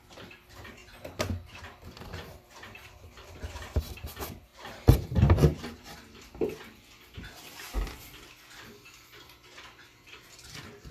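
Thin wooden back panel of a grandfather clock case being unlatched and lifted off: scattered knocks and scrapes of wood, the loudest cluster about halfway through.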